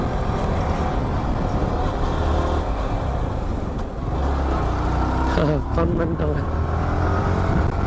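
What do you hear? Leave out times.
A sport motorcycle's engine running under way.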